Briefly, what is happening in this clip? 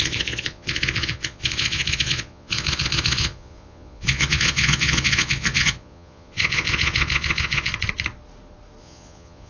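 Typing on a Lily58 Pro split mechanical keyboard with lubed Holy Panda tactile switches, an acrylic plate and case, and ABS DSA keycaps. Quick keystrokes come in short bursts with brief pauses between.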